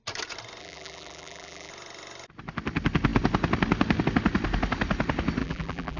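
A steady drone, then from about two and a half seconds in a rapid, even pulsing of about ten beats a second, heavy in the bass, like a helicopter rotor's chop or automatic gunfire.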